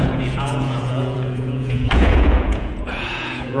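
A single heavy thud about two seconds in, the handheld camera being set down, heard as a bump on its own microphone, over a low steady hum.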